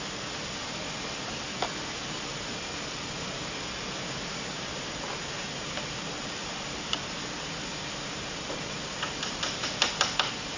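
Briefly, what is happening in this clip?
A cordless drill driving a screw into a solid-wood chair frame.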